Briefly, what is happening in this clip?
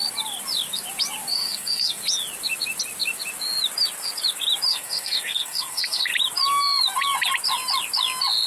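A dense chorus of bird calls: many short chirps and whistles.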